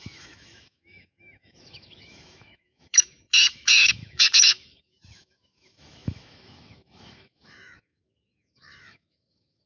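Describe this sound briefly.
Caged black francolin calling.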